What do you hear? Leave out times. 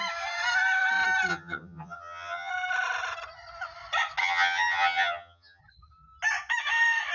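Roosters crowing again and again, one crow often overlapping another, with hens clucking between the crows.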